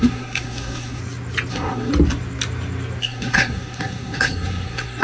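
Light clicks and clinks of a small glass cup and a stainless-steel water bottle being handled, with a louder knock a little after four and a half seconds in.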